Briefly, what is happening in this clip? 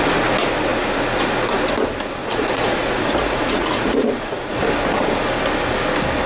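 A handful of sharp, light clicks and knocks as a plastic Little Giant condensate pump and its cords are handled and set in place, over a steady background hum.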